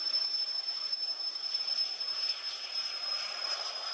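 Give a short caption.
Small twin-engine business jet's turbofans spooling up.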